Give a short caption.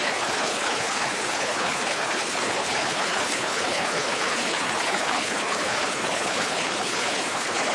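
River water rushing over rocks and rapids: a steady, even rush of flowing water.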